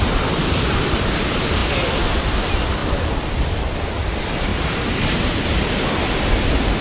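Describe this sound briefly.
Sea surf washing onto a beach, a steady rush of noise, with wind buffeting the microphone.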